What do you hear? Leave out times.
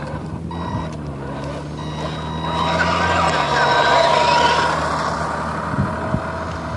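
Electric drive motor and gears of a radio-controlled scale golf cart whining steadily.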